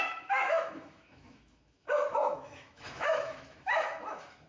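Domestic dogs barking territorially at a palm civet trapped above them: short loud barks in quick runs of two or three, with brief pauses between the runs.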